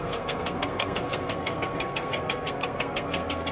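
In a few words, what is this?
train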